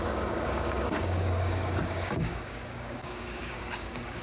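Steady low drone of construction machinery, with three light knocks as wooden marble-run rails are handled and fitted together, at the start, about a second in and near the middle.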